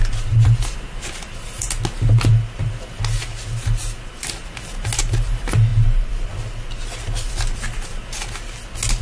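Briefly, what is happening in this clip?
Hockey trading cards handled by hand: soft clicks and slides as the cards are shuffled and flipped through one by one, scattered across the whole stretch. A low hum runs underneath.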